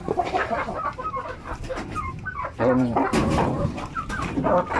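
Small flock of native chickens, hens with a gamefowl-cross rooster, clucking in a coop as a run of short calls, with one louder drawn-out call about three seconds in.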